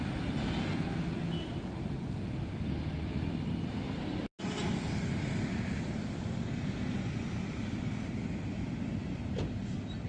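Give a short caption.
Road traffic with heavy trucks passing: a steady low rumble of diesel engines and tyres.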